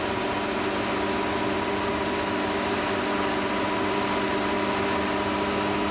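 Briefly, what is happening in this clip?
A drone's propellers humming steadily, several constant tones over an even whir that does not change.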